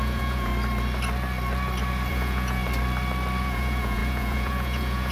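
Diesel engine of a small Komatsu crawler bulldozer running steadily under a constant throttle, with a thin high whine above the low engine note and faint light clicks.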